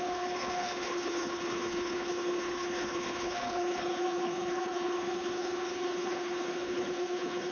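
High-speed arrow cut-off saw running with a steady whine, its abrasive wheel cutting carbon arrow shafts to length. The sound ripples slightly near the end.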